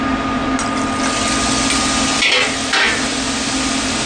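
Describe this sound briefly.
Cookware and metal utensils clinking and knocking against pots and bowls at irregular intervals over a steady hum.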